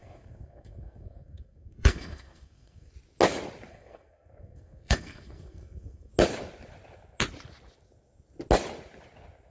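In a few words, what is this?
firework cake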